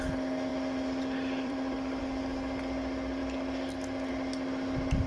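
Steady low electrical hum holding one pitch, with a fainter higher tone over it, and a faint knock about five seconds in.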